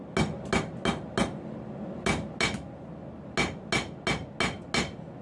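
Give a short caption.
Hand hammer striking a red-hot 1 inch by 3/16 inch mild steel bar on an anvil, each blow ringing.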